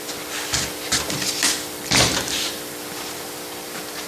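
The removed South Bend 9-inch lathe apron, a heavy cast-iron gear housing, set down with one solid clunk about two seconds in, after a few lighter clicks and knocks of handling. A faint steady hum sits underneath.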